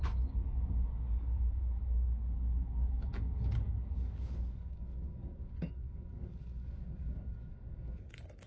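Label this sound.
train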